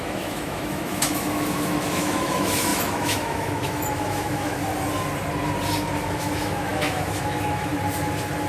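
Chennai Metro train running, heard from inside the carriage: a steady rumble and hum, with a motor whine that falls slowly in pitch over several seconds, and a few light clicks.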